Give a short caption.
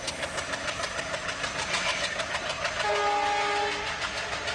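Two ALCO diesel locomotives in multiple (WDG-3A and WDM-3A, 16-cylinder ALCO 251 engines) passing under power: engines chugging hard and wheels clattering over rail joints.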